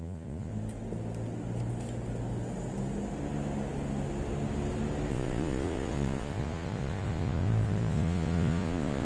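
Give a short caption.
Outdoor street sound of road traffic, with wind on the microphone.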